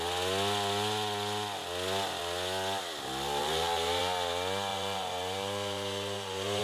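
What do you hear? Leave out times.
Large two-stroke chainsaw sawing through a thick tree trunk under heavy load.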